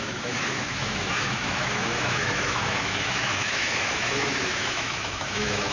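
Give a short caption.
Small electric motors of vintage slot cars whirring as the cars race around the track, with people talking in the background.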